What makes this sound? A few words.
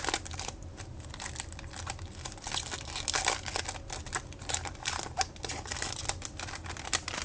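card pack wrapper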